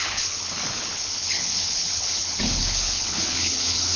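Timed push-button shower running: spray from an overhead shower head falling onto the floor of a small tiled cubicle, as a steady hiss.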